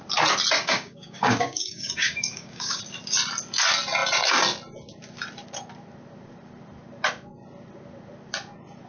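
Packaging of a 2018-19 Panini Crown Royale basketball card box being opened: the foil pack wrapper crinkling and tearing in quick bursts for about five seconds, then two faint taps as the cards are handled.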